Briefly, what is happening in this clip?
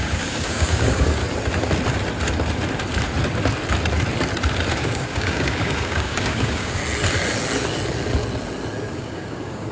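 American Flyer electric model train running on the layout's track: a steady rattle and clicking of its metal wheels on the rails over a low motor rumble.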